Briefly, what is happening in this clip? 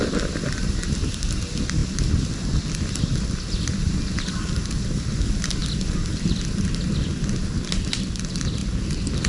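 Wood fire crackling, with frequent sharp pops scattered over a steady low rumble.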